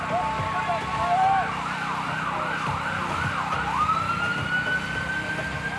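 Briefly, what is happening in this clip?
An emergency vehicle's siren wailing.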